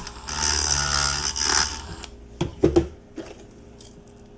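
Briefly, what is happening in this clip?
Dremel rotary tool running with its bit grinding against the edges of a drilled hole in a diecast metal car body, a steady motor whine with a gritty hiss.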